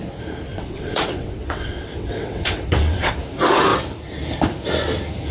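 A person moving through bodyweight exercises on a floor mat: a handful of sharp taps and scuffs of sneakers and body against the mat and tiles, with a short puff of breath about three and a half seconds in.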